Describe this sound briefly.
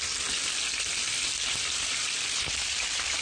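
Hilsa fish steaks frying in hot oil in a pan: a steady sizzle with scattered sharp pops.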